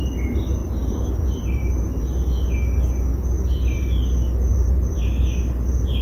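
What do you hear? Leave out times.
Night insects: a steady high cricket trill with many short chirps over it, and a low steady rumble underneath.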